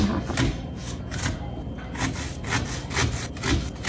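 Kitchen knife chopping an onion on a cutting mat: an uneven run of light knife strikes, about two a second.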